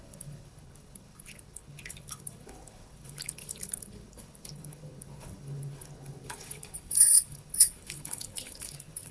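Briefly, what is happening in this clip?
Steel ladle spooning water over steamed dhokla in a steel tin: faint drips and trickles, with a few sharp clinks.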